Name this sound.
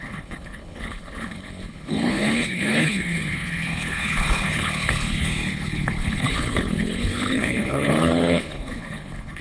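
dirt bike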